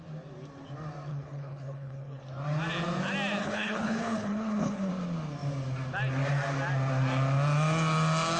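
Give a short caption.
Rally car engine approaching and passing at speed, its pitch rising and falling as it is revved through the gears.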